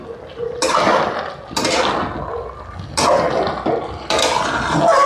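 Metal spatula stirring and scraping a watery Malabar spinach and potato curry in a metal kadai, in about four separate strokes with a wet, liquid sound.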